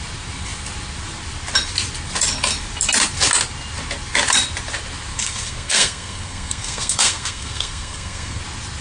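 Light clicking and rattling of a clear plastic parts organizer box being handled, with two sharper clicks about five and a half and six and a half seconds in.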